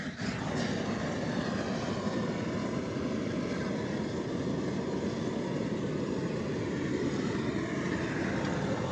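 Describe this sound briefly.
A gas blowtorch burning with a steady rushing noise.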